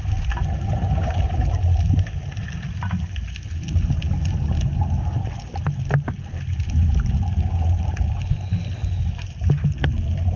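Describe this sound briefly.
Underwater sound of a scuba dive picked up by a camera in its housing.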